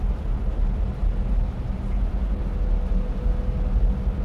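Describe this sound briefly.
Bus interior noise at speed: a steady low rumble of engine and road, with a faint whine that slowly drops in pitch as the bus slows from about 75 to 60 km/h.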